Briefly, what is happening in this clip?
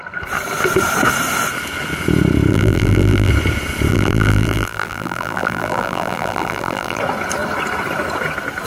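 Underwater sound of a scuba diver breathing through a regulator.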